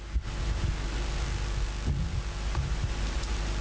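Steady rushing hiss with a low hum underneath, growing gradually louder, with no voice in it.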